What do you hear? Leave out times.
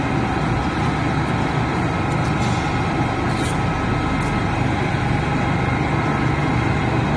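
Sandpaper-to-flannel laminating machine running with a steady mechanical hum and drone, broken by several short hisses.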